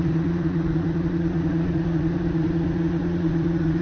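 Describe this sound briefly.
Fire apparatus diesel engine running at a steady idle: a constant low drone in two pitches.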